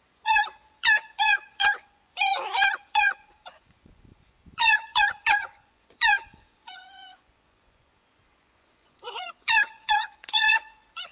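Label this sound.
dog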